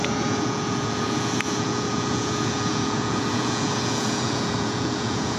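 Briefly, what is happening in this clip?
Steady drone of heavy diesel machinery running.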